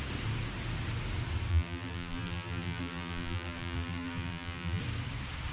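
Wind buffeting the microphone with an uneven low rumble, over a steady hiss of heavy rain.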